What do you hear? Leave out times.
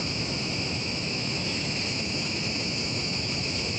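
Steady chorus of insects singing in the trees, a continuous high-pitched buzzing drone that holds at an even level throughout.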